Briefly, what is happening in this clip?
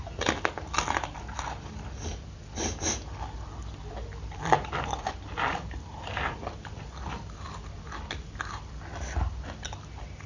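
Close-up crunching and chewing of a crunchy, extra-spicy macaroni snack, bites coming at irregular intervals.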